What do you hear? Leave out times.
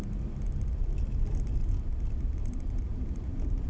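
Car interior driving noise on a snow-packed road.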